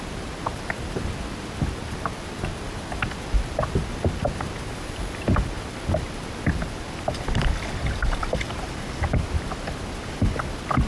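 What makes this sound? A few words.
kayak hull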